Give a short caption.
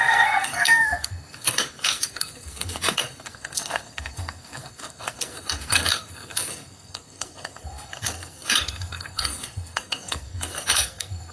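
Sharp metallic clicks and clinks from a Suzuki Satria 120R's clutch plates and clutch basket being worked into place by hand, irregular and spread throughout.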